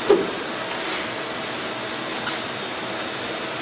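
Steady rushing hiss of a Hardinge T42 CNC lathe running, with one short knock about a third of a second in and a couple of faint clicks later.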